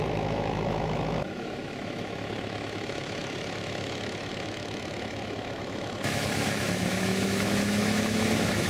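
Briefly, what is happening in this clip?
A light aircraft's propeller engine running steadily at taxi, broken by several abrupt cuts that each change the engine sound.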